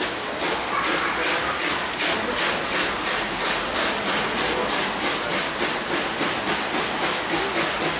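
Steam locomotive working hard under load: sharp exhaust chuffs at about two and a half a second, quickening to about three a second as it gathers speed, over a steady hiss of steam.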